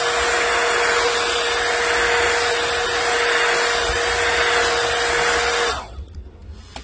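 Handheld hot-air blower (heat gun or hair dryer) switched on, its fan spinning up within about half a second to a steady rush of air with a hum, then switched off suddenly near the end. It is heating the phone's back glass to soften the adhesive.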